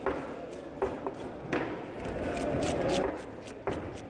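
Large knife chopping barracuda steaks on a cutting board: about six sharp knocks of the blade striking the board at uneven intervals.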